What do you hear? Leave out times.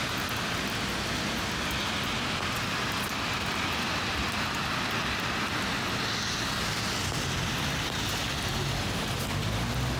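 Rain and car traffic on wet city streets: a steady hiss of rain and tyres on wet pavement.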